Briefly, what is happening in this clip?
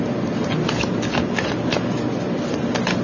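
Oracle card deck being shuffled by hand: soft sliding of the cards against each other, broken by irregular light clicks and snaps of the card edges.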